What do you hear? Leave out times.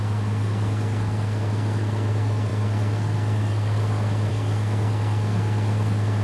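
Farm tractor engine running at a steady pace under load as it pulls a planter, a constant deep hum.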